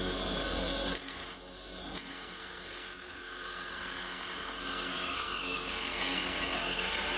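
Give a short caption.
Carbide-tipped turning tool, held flat, cutting a spinning tanalised softwood blank on a wood lathe: a continuous rough scraping hiss of shavings being peeled off, swelling and fading as the tool traverses the piece, with a few brief breaks where the cut lifts off.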